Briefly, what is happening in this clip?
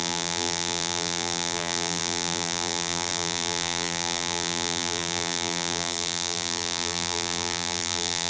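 A large vertical band saw cutting a teak log as it is fed past the blade. It makes a loud, steady hiss that never breaks.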